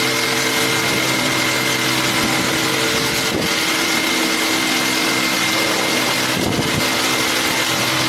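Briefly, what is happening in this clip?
LeisuWash touchless automatic car wash running: a steady machine hum from its pump and motors under the hiss of high-pressure water spray.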